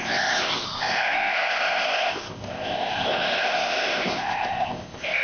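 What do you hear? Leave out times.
Sheep bleating over and over: about five long, wavering calls, one after another with short breaks.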